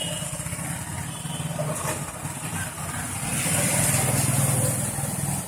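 A faint low rumble that swells from about three seconds in, is loudest near the five-second mark and drops away at the end, with a light hiss above it.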